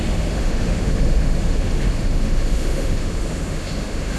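Tata 1512 truck's diesel engine running with a steady low rumble, heard from inside the cab.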